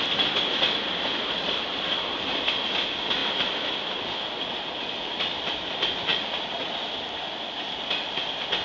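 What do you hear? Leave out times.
Freight train of tank cars rolling past: a steady rumble of wheels on rail, with frequent clicks as the wheels cross rail joints and a steady high-pitched ring throughout.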